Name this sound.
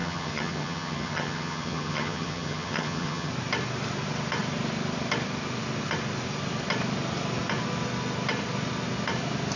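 crossing bell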